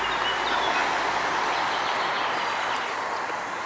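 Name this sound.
ambient noise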